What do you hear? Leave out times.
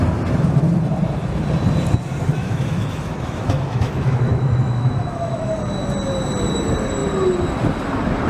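Hiroshima Electric Railway street trams running past at close range among road traffic.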